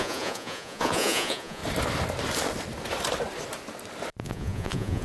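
Footsteps in snow and split firewood being set onto a woodpile. After a sudden break, a burning campfire gives two sharp pops less than half a second apart, the loudest sounds here.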